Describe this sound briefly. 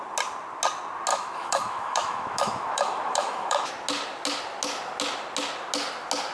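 Hammer nailing a wooden board step onto a tree trunk.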